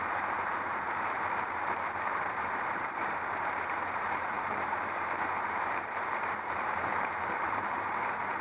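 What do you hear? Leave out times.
Steady wind and road noise of a soft-top convertible driving along a damp road, picked up by a microphone mounted outside on the car's body.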